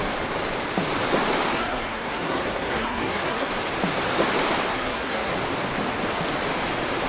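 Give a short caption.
Ocean waves washing over rocks: a steady rush of surf that swells louder now and then as a wave breaks.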